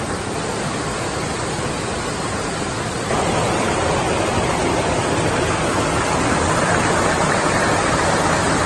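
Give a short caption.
Rushing water of a small forest stream tumbling over rocks and small cascades, a steady rush.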